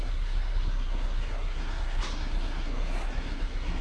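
A small car's engine running with a loud, steady low rumble as the lowered Daihatsu Esse rolls across a side-slip tester, with two sharp clacks about a second apart near the middle.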